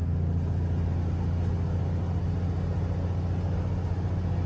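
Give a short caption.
Semi truck's diesel engine droning steadily, heard from inside the cab while driving.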